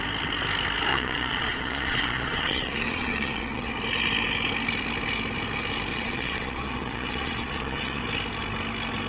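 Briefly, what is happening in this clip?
Diesel engine of a JCB tracked excavator running steadily, with a few small knocks and slight shifts in engine note.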